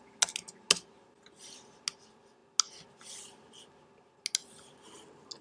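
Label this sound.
computer mouse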